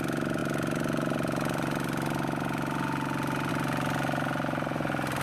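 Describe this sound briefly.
Two-wheel walking tractor's single-cylinder diesel engine running steadily while hauling a loaded trailer through mud.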